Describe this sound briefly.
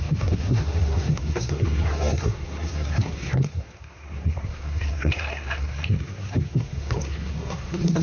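Double-bladed kayak paddle dipping and splashing in the water with each stroke, with water swishing along the kayak's hull, over a steady low rumble.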